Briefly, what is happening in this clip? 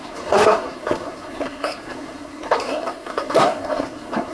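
Scattered light clicks and taps on a clear plastic enclosure holding a baby wood mouse.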